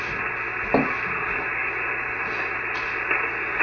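HF ham radio transceiver on 40 meters putting out a steady hiss of band noise from its receiver while the dial is tuned in search of a clear frequency, with a short click about a second in.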